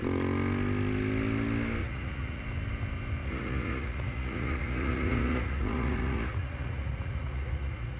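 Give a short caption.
KTM 690 SMC's single-cylinder engine under way, its note climbing several times as the rider accelerates.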